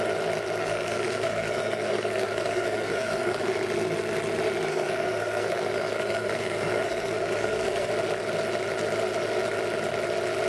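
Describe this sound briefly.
Small Bedini SSG-style pulse motor running steadily at about 3,240 RPM, its rotor wheel spinning with a steady hum made of several tones. The motor is switched by a surplus CRT horizontal-deflection transistor under test.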